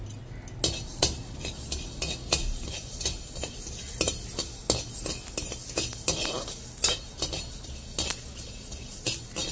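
A metal slotted spoon scraping and clicking against a metal kadhai as coriander seeds are stirred while dry-roasting. The strokes come irregularly, about one or two a second.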